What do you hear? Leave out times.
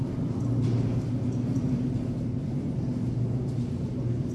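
Steady low mechanical rumble with a hum, typical of subway machinery such as a train or an escalator.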